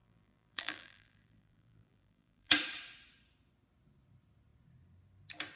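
Maxon Series 5000 safety shutoff valve cycled with its motor operator unhooked: three sharp clicks, the loudest about halfway through and the last one doubled, among them the snap of the solenoid pulling in. No motor hum follows, the sign that the motor operator has failed.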